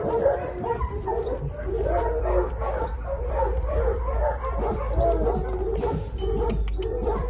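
Dogs barking and yipping, many short calls at different pitches overlapping.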